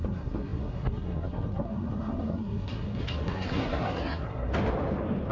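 Roller coaster train rumbling along its steel track with scattered clicks and knocks, wind buffeting the microphone.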